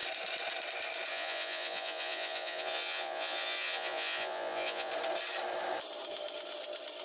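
Small power saw running, its blade rasping through thin brass sheet under a steady motor hum. The cutting noise comes and goes unevenly between about two and a half and five and a half seconds in as the sheet is fed and turned.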